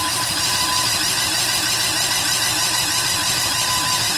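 Steady whirring of small Lego electric motors running the pneumatic setup, with a faint high whine that comes and goes.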